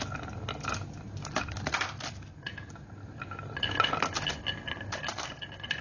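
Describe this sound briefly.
Glass marbles rolling down a carved wooden track and dropping into the plastic bed of a toy truck, clicking and clinking against each other and the track in a dense, irregular patter with a bright ringing.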